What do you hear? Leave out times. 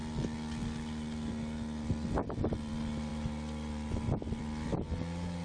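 Hatchback car engine running at low, steady revs while towing a plough through soil.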